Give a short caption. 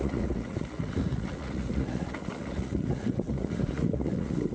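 Wind rushing over the microphone, a loud unsteady low rumble that buffets without a break.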